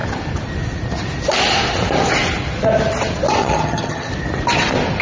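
Badminton rally: about six sharp smacks of rackets striking the shuttlecock, roughly one every half second to second, the loudest about one and a half seconds in, with light footsteps on the court.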